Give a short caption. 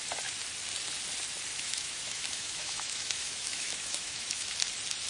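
Potatoes, onions and tomatoes frying in a pan over campfire embers: a steady sizzling hiss scattered with small crackles as they are stirred with a wooden spatula.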